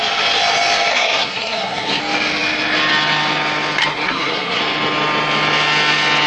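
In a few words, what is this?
woodworking machine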